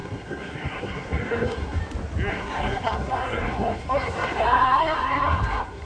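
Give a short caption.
Shouting voices from the poolside over the splashing of water polo players swimming.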